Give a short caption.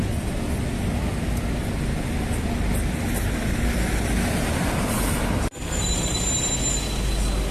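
Busy city street traffic: a steady rumble of passing road vehicles.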